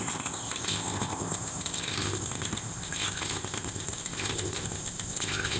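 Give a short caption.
Treadle spinning wheel turning as raw wool is spun into yarn.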